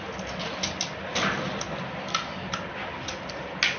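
Scattered light clicks and clinks from eating golgappe off steel tableware: steel spoons and bowls knocking together and crisp puris being cracked open, about eight irregular ticks over a steady low hum.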